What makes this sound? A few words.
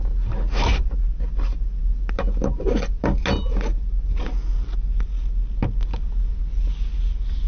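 handling noise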